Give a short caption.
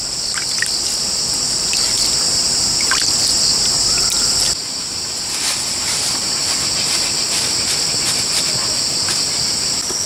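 Steady high-pitched insect drone of a tropical forest, with scattered faint clicks and rustles.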